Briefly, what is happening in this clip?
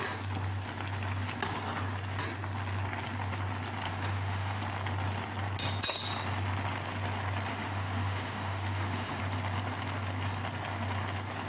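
Penne boiling at a rolling boil in a pan of water: a steady bubbling hiss with a low hum underneath.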